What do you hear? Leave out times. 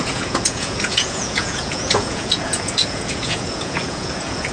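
Light, irregular clicks and taps of fingers and a spoon against steel plates while eating rice. Behind them runs a steady high-pitched whine, with a few faint chirps.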